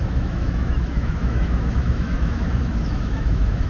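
Steady low rumble of outdoor urban background noise, with no distinct events.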